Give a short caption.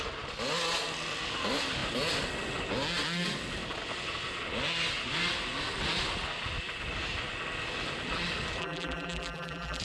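Off-road motorcycles running on a race course, their pitch rising and falling, over a steady rough rumbling noise.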